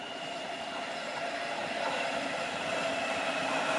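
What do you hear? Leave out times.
Train approaching on the tracks, its rushing noise and whine growing steadily louder.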